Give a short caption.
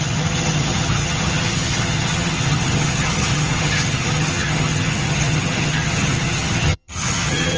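Steady low hum and hiss of a ship's running machinery, heard inside the vessel's cabin.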